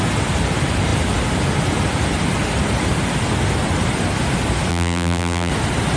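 Muddy floodwater pouring through a dam's spillway gates and churning downstream: a loud, steady rushing of water.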